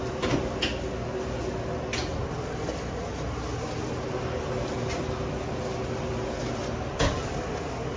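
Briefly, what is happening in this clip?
Steady machine hum with a constant low tone, under a few light clicks and knocks from ingredients and containers being handled at a sandwich prep counter.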